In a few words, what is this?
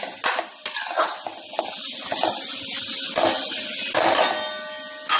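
spatula stirring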